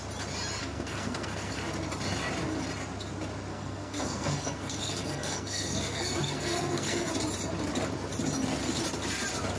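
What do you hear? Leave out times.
Caterpillar tracked excavator working close by.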